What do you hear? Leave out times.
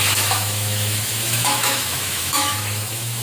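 Sliced chayote sautéing in hot oil in a steel wok: a steady sizzle.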